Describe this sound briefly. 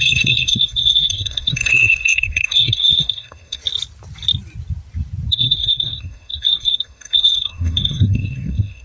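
Small falconry bell on a preening goshawk ringing in short, repeated jingles as the bird moves. Wind gusts on the microphone in between.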